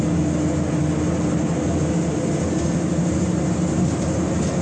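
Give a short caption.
MAZ-105 city bus running, heard from inside: a steady engine and drivetrain hum with road noise, its whine slowly gliding up and down in pitch. A few light clicks and rattles.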